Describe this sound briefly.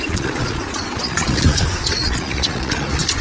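Small waves lapping faintly against the shore rocks, a low steady wash with scattered light clicks.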